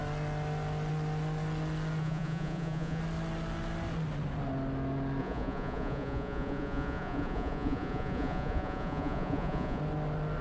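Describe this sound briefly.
BMW E36 race car engine heard from the cockpit under hard acceleration, very loud, its pitch climbing steadily and dropping abruptly a few times at gear changes.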